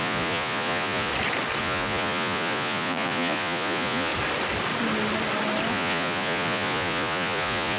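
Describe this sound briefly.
River water flowing steadily, an even hiss of running water.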